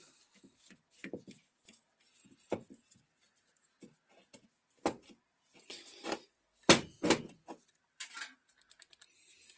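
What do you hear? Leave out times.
Irregular metal knocks, clacks and scrapes as the stator of an Elmot 12 V alternator is worked loose and lifted out of its aluminium housing by hand.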